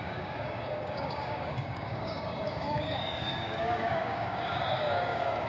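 Volleyball rally in a large sports hall: ball hits and sneaker squeaks on the court over a steady babble of players and spectators, with short high referee whistles about halfway through and near the end.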